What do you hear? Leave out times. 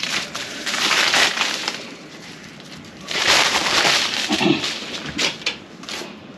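A white plastic mailing bag crinkling and rustling as it is handled, in several bursts.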